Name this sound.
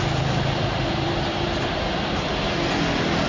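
jet engine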